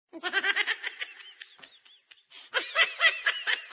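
High-pitched laughter in quick, rapid ha-ha pulses. It fades briefly around the middle, then comes back stronger near the end.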